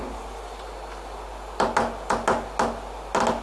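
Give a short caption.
Darbuka (goblet drum) played by hand.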